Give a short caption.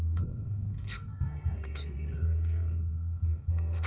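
Irregular small metal clicks and clinks as the clamp on a kick scooter's steering tube is worked and the handlebar tube is pulled free, over a low steady hum.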